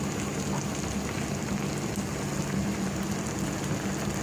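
Thick milk-based pasta sauce bubbling and popping at a simmer in a nonstick pan as it thickens, a steady soft crackle with a few faint ticks. A steady low hum runs underneath.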